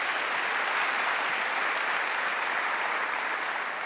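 An audience of students applauding steadily, easing off slightly near the end.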